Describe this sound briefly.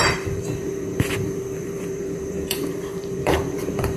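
Steel spoon stirring maida and rice flour with water in a stainless steel bowl, clinking against the bowl now and then with a few scattered sharp clinks.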